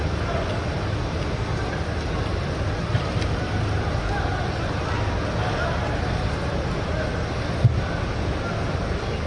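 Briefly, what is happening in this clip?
Steady low rumble of background noise with faint, indistinct voices in it, broken by a few brief knocks.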